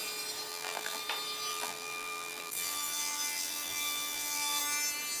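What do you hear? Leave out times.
Spindle moulder cutting along the edge of a wooden board as a power feeder drives it past the cutter: a steady machine tone under loud cutting noise.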